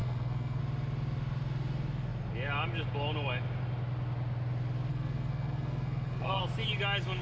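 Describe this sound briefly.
Semi-truck diesel engine heard from inside the cab while driving, a steady low drone.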